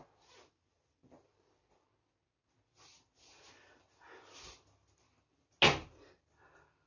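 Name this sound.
voice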